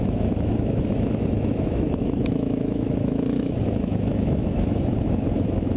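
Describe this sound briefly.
1989 Honda XR600's air-cooled single-cylinder four-stroke engine running under load while the bike is ridden on a dirt trail, its note rising and falling with the throttle.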